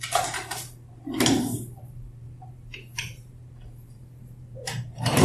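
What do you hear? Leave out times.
Small toy train engine pushed by hand along wooden toy railway track, its wheels rolling and rattling over the wooden rails in several separate runs.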